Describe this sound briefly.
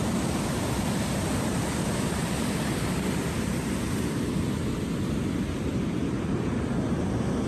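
River rapids rushing over rocks: a steady, even roar of white water with no breaks.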